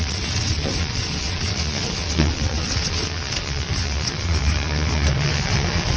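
Sauce sizzling and bubbling in a wok of deep-fried vegetable Manchurian balls, with a steady hiss over a constant low rumble.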